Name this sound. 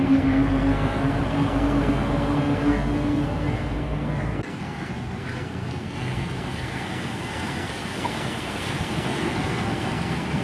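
engine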